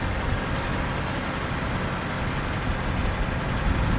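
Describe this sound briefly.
John Deere 6215R tractor's six-cylinder diesel engine running steadily alongside a Dewulf RQ2060 potato harvester's machinery, a continuous dense mechanical din with a low rumble.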